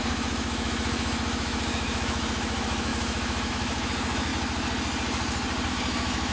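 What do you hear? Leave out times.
Band sawmill running with a steady drone, its blade sawing through a teak log with an even hiss.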